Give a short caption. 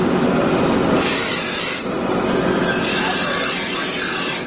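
Steel knife blade being ground on a spinning grinding wheel.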